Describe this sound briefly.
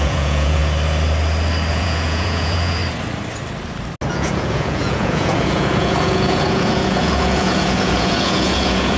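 Diesel engine of a loaded Hino 500 truck pulling a trailer, running hard as it drives off.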